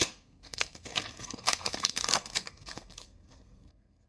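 Foil wrapper of a hockey card pack being torn open and crinkled by hand: a sharp click just after the start, then a couple of seconds of rapid crackling that thins out near the end.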